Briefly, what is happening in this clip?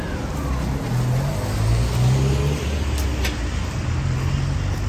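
City road traffic: a steady low rumble of motor vehicles.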